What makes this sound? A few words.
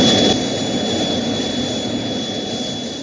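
rushing roar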